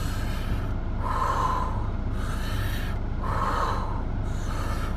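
A man breathing hard in and out in an even rhythm, about five forceful breaths. He is demonstrating the lifting breath pattern: breathing out as the weight goes up and in as it comes down.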